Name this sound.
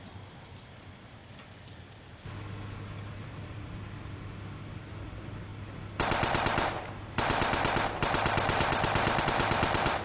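machine gun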